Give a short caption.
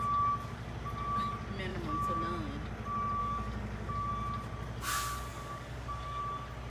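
Semi truck's reversing alarm beeping at an even pace over the low running of its diesel engine as it backs up.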